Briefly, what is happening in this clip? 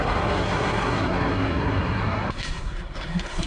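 Steady road traffic noise.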